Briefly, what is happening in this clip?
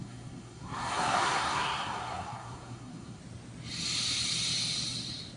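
A man's slow, audible yoga breathing, paced with a raising and opening arm movement.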